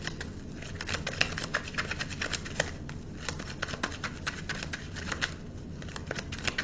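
Tarot deck shuffled by hand: a continuous run of quick, irregular card flicks and clicks.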